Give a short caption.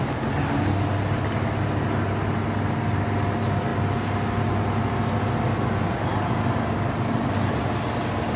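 Water churning and washing in the wake of a barge that has just been side-launched into a river, with wind noise on the microphone and a steady low hum.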